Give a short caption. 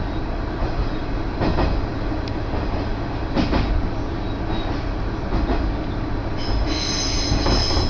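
Inside a diesel railcar under way: a steady rumble of engine and wheels on the rails, with scattered clacks from the track.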